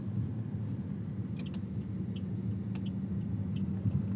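Steady low rumble of a moving vehicle heard from inside the cabin: engine and road noise, with faint short high ticks now and then.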